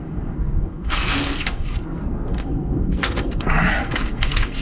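Hands working modelling clay on a sculpture: bursts of rustling and rubbing with a few small clicks.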